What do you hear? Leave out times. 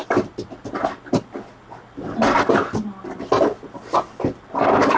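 Rummaging through a drawer of art supplies: irregular bursts of clattering, knocking and rustling as items are shifted about.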